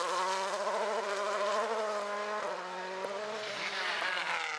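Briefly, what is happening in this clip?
World Rally Car turbocharged four-cylinder engines driven flat out as cars pass one after another on a gravel stage, the pitch climbing and dropping repeatedly with gear changes and lifts.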